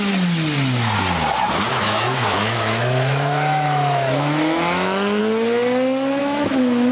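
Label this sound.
rally car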